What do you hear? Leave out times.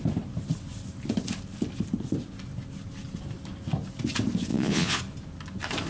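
Four-week-old border collie puppies romping in a pen: scattered soft thumps and scuffling of small paws on fleece bedding.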